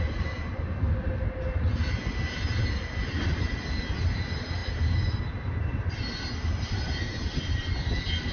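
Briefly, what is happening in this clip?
Double-stack intermodal freight cars rolling past: a steady low rumble of steel wheels on rail, with thin wheel squeals on top.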